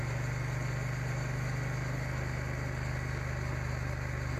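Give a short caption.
Motorcycle engine running steadily at cruising speed on an open road, under a constant rush of wind and road noise.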